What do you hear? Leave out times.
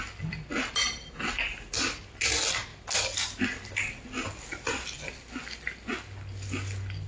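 Close-up chewing and crunching of maple cinnamon Frosted Flakes in milk, with a metal spoon clinking and scraping against a ceramic bowl.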